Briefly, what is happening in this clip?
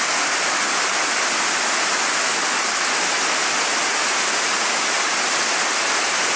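Small river rushing and splashing over rocks and through grass in a shallow cascade.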